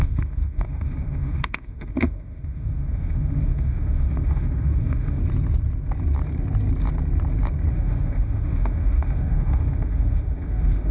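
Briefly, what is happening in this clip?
Bicycle riding over a concrete bridge deck, heard through a handlebar-mounted camera.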